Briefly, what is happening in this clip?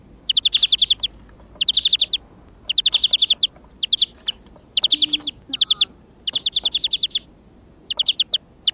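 European greenfinch singing.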